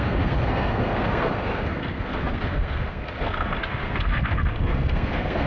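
Wind buffeting the microphone over the steady rush of water along the hull of a sailboat under sail, with a few stronger gusts in the second half.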